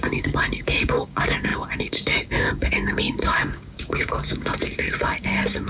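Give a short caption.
Soft whispered talking, close to the microphone, throughout. Many sharp little clicks from long fingernails tapping run through it.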